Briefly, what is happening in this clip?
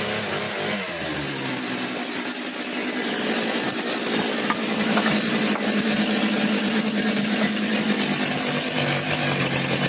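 Husqvarna chainsaw running and cutting through pallet boards, its chain freshly sharpened.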